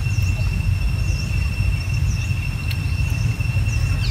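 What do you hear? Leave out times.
Outdoor ambience.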